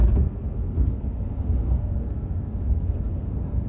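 Steady low road and engine rumble heard from inside a pickup truck's cabin while it drives along the highway. There is a brief louder noise right at the start.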